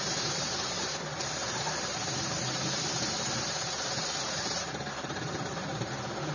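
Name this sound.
spray gun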